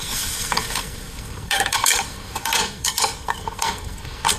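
Irregular metallic clinks and scrapes of a wrench working the bolts of a stainless-steel transducer mounting bracket as they are tightened, over a steady low rumble.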